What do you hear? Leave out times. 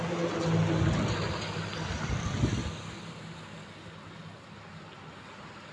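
Highway traffic going past.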